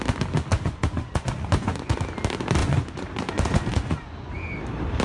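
Fireworks display: a rapid, dense run of aerial-shell bangs and crackling pops with deep booms under them. The barrage eases briefly about four seconds in, then picks up again near the end.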